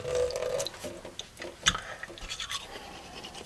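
Faucet running briefly into a stainless steel sink, then a toothbrush scrubbing teeth, with a sharp knock about one and a half seconds in.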